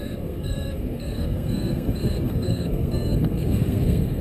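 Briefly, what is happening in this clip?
Paragliding variometer beeping in a quick, even train of short high beeps, the tone it gives when the glider is climbing in rising air.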